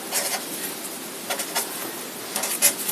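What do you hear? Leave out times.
Black felt-tip marker scratching on paper in many short, quick strokes and dabs, the sound of small numbers and marks being written.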